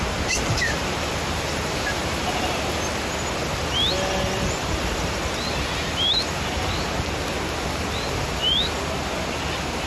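Steady outdoor noise from a large herd of goats moving along a paved road, with a few short rising bird chirps, about three and a half, six and eight and a half seconds in.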